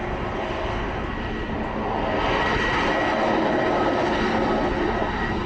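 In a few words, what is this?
jet engine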